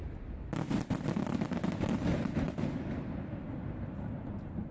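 Aerial fireworks bursting overhead: a rapid string of bangs and crackles begins just under a second in and lasts about two seconds, then dies away to a low rumble with a few scattered cracks.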